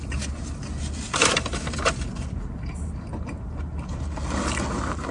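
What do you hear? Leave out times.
Close-up chewing and biting of McDonald's chicken nuggets and French fries: wet mouth sounds and scattered small crunches over a steady low hum.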